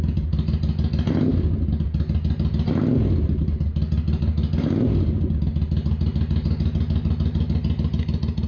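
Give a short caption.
Triumph Speedmaster 865 parallel-twin idling through Emgo shorty tapered exhaust pipes.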